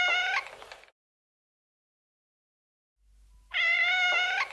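Domestic cat meowing twice: one short meow at the start and a second, identical one about four seconds later, each under a second long.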